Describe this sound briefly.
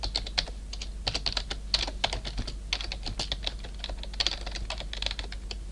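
Typing on a computer keyboard: a run of faint, irregular keystrokes, over a steady low hum.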